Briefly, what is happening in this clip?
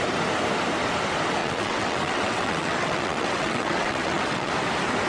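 Rushing water of a rocky mountain stream spilling over small cascades and rock ledges, a steady even rush.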